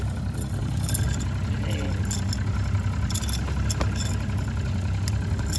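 Boat's outboard motor idling with a steady low hum, with a few light clicks and knocks of handling on the deck.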